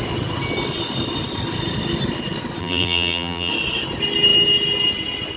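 Motorcycle riding through city traffic: steady engine and road noise. Short high-pitched tones sound twice in the middle, about two and a half and four and a half seconds in.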